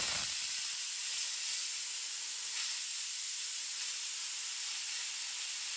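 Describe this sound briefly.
Bestarc BTC500DP plasma cutter cutting quarter-inch steel flat bar.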